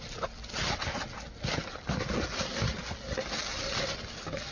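Tissue paper rustling and crinkling as hands dig through a packed box, with scattered small clicks and crackles.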